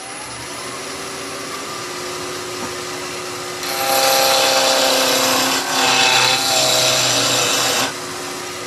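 Wood lathe spinning up to about 2,000 rpm, a rising whine that settles into a steady hum. About four seconds in, a 6 mm bowl gouge starts roughing down the spinning spindle blank, a loud hiss of cutting that breaks off briefly near six seconds, stops around eight and starts again just before the end.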